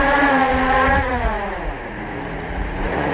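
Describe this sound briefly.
X8 coaxial octocopter's brushless motors and propellers whining steadily at hover.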